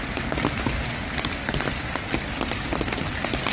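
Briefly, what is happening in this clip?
Heavy rain falling: a steady hiss of rain on the surface, with many sharp, close raindrop hits.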